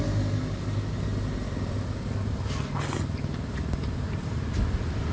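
A motor vehicle's engine running steadily with a low hum, with a brief hiss about two and a half seconds in.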